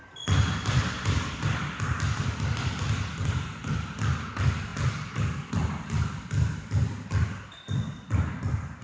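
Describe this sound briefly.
Basketball game on a hardwood gym floor: a ball bouncing, rapid footfalls and short sneaker squeaks, in busy runs broken by a few quieter lulls.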